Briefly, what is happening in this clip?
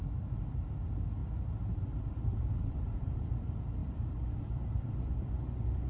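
Steady low rumble of a car's tyres and engine at cruising speed, heard inside the moving car's cabin.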